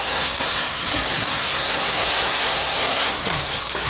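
Cellophane wrapping and tissue paper crinkling and rustling as a packed item is handled and unwrapped, a steady crackling with a couple of sharper crackles.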